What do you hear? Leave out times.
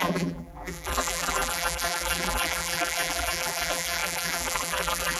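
Abrasive scrubbing by hand along the rusty steel blade of an antique crosscut saw, taking off the rust.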